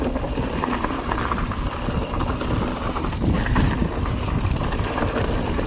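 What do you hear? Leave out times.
Pivot Trail 429 mountain bike riding over loose, rocky dirt singletrack: steady wind rush on the microphone, with tyres crunching on stones and the bike clattering over bumps.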